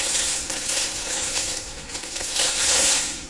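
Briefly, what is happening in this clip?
Thin plastic packaging crinkling as a clear phone case is handled and slid out of its plastic sleeve.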